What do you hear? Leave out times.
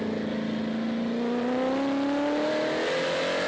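Supercharged LS3 Corvette V8 in a sandrail, loud under way, its pitch rising and falling with the throttle.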